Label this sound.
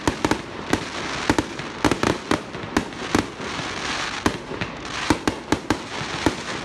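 fireworks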